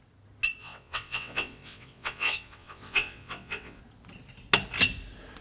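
A spreader-bar corner piece being tapped into the arm of a folding frame clothesline: a run of light metallic taps with a faint ring, and a heavier knock near the end.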